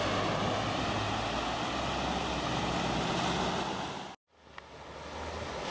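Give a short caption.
4x4 vehicle driving through deep water.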